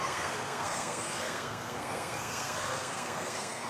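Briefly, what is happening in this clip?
Several modified-class electric RC off-road buggies racing together, their motors whining high and rising and falling in pitch as they speed up and slow down, over a steady rush of tyre and drivetrain noise echoing in a large hall.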